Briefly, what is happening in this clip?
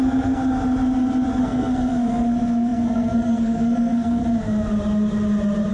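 FPV drone's motors and propellers buzzing steadily.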